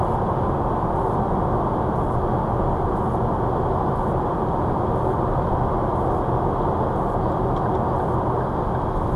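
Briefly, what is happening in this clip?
Steady road and tyre noise with engine hum, heard inside a car's cabin at motorway speed.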